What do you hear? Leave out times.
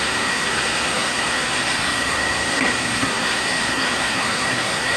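Sharp metal clinks of a camping kettle being handled on a portable gas stove, three separate times.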